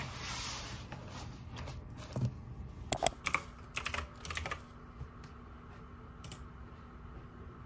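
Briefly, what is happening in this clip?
Handling sounds at a desk: notebooks and papers being picked up, shuffled and set down, with scattered clicks, taps and a few longer rustles of paper.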